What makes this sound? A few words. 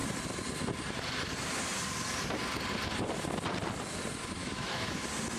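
amusement ride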